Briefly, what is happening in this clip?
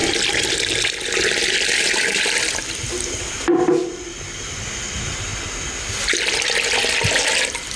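Water poured from a jug into a clay pot of spiced mutton, splashing into the liquid as the cooking water for the stew goes in. It pours in two spells.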